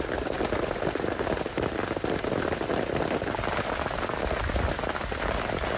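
Rain falling on the fabric of a rooftop tent and its awning: a dense, irregular patter of drops. A low rumble comes in about four and a half seconds in.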